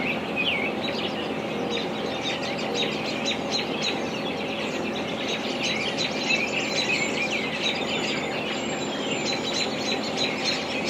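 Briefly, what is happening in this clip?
Many birds chirping and singing at once, a dense, continuous run of quick high chirps, with a faint steady hum underneath.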